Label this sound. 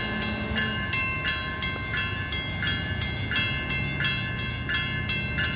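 crossing bell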